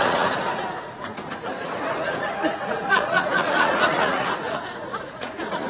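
Audience laughing and chattering, many voices at once.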